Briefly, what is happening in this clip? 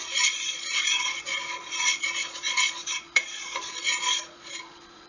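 A metal spoon stirring and scraping flour and butter round a stainless steel pot, toasting the roux so it does not burn.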